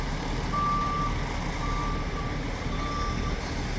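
Forklift's reversing alarm beeping: one steady high beep about every second, each about half a second long, over a low steady rumble.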